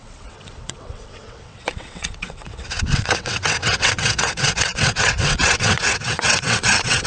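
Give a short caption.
A small hand saw cutting through the wooden plug of a bamboo whistle where it is set in the tube, trimming off the excess.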